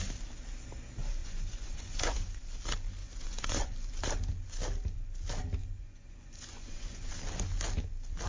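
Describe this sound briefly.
Bubble wrap and crumpled kraft packing paper rustling and crinkling as they are pulled out of a cardboard box, in runs of quick irregular crackles over a steady low rumble.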